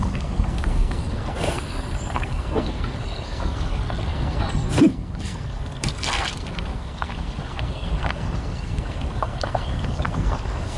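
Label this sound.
water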